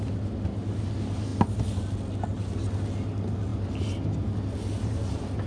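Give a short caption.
Steady low machine hum, with a few light clicks and knocks.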